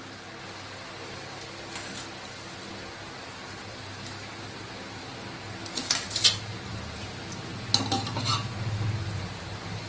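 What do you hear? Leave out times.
A spoon clinking and scraping against a metal cooking pot in a few scattered strikes while chicken gravy is spread over a layer of rice.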